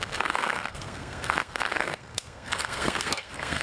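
Plastic bubble wrap crinkling and crackling as a utility knife slits it and hands pull it open, in several separate bursts.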